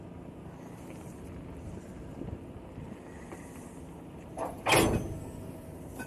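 Heavy truck engine running at low revs while a converter dolly is backed under a trailer, with one loud knock about four and a half seconds in.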